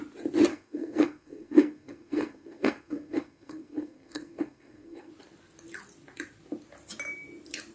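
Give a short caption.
A small piped meringue being bitten and chewed.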